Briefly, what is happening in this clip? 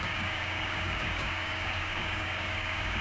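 Steady microphone hiss with a low electrical hum. A few faint, scattered clicks of keys being typed on a computer keyboard sound over it.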